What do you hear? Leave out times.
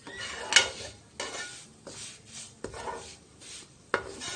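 A metal spoon stirring and scraping in a pot of milk.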